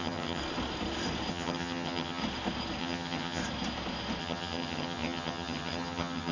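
Metal lathe running while a twist drill in a tailstock drill chuck is pecked into the end of the spinning workpiece, with irregular clicks from the cut; the lathe is switched off near the end and the sound drops away.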